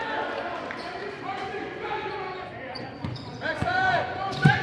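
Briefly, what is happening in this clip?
Live basketball game sound in a gym: a ball dribbling on the hardwood floor, sneakers squeaking, and players and coaches calling out.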